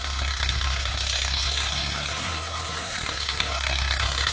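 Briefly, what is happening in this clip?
International B275 tractor's four-cylinder diesel engine running steadily as the tractor drives off.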